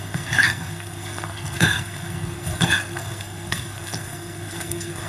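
A metal spoon stirring a chopped bulgur salad of tomato, cucumber and herbs in a bowl: a soft wet rustle, with the spoon clicking against the bowl about once a second.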